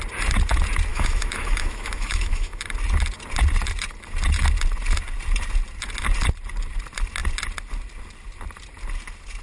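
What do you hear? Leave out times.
Wind buffeting a helmet-mounted microphone as a mountain bike descends a dirt trail at speed, with frequent clattering knocks from the bike over rough ground.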